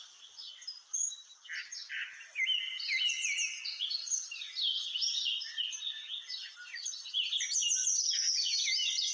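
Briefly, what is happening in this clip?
Many small birds chirping, a busy chorus of short high calls and trills.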